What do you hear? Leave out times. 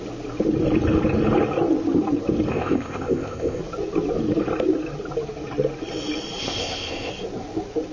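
Scuba diver breathing through a regulator, heard underwater.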